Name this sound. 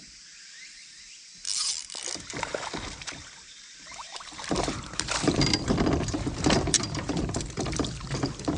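fish splashing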